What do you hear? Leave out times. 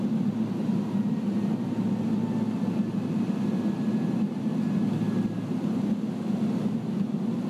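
Beech 1900D's twin Pratt & Whitney PT6A turboprops at takeoff power, heard from inside the cabin through the takeoff roll and initial climb: a loud, steady drone of engines and propellers.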